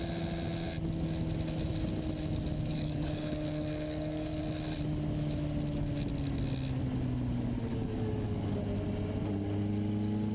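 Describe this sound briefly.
Onboard sound of a Lola Mk1 sports racer's engine on track.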